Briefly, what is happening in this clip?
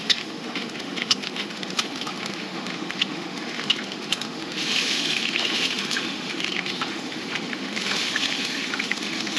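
Eggs frying in oil in a pan on a two-burner camp stove: a steady rush of the burner under the pan.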